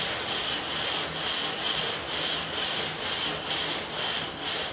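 Toy slinky stretched along a tabletop and shaken side to side by hand, its coils rattling and scraping in an even pulse about three times a second. It is swinging in its first-harmonic standing wave, one broad arc between the hand and the clamp.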